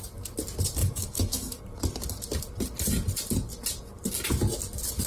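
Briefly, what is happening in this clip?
Shiba Inu puppy's paws and claws pattering and scrabbling on a vinyl floor mat as it plays with a rope toy, in irregular taps with a few heavier thumps.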